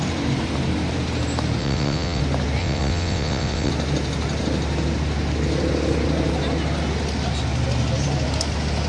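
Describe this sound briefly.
City street traffic: cars and a delivery van passing and idling at a crossroads, a steady low engine hum under a constant road-noise haze, with indistinct voices of passers-by.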